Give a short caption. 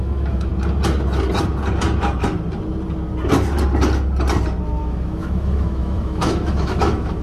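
Tracked excavator's diesel engine running steadily as it digs.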